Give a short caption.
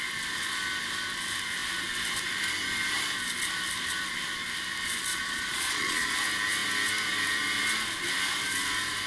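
Arctic Cat F6 EFI snowmobile's two-stroke twin engine running steadily under way at speed, a loud continuous drone.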